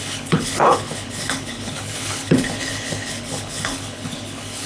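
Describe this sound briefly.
Pastry being shaped by hand and rolled out with a wooden rolling pin on a floured worktop: a few short, sharp knocks and taps.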